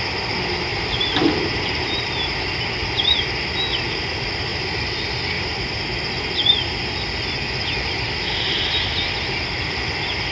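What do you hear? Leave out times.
Steady high chorus of evening insects over African bushland.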